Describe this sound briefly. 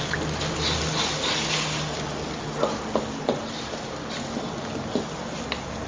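Food sizzling as it fries in a hot pan, with frequent clicks and scrapes of a utensil stirring it.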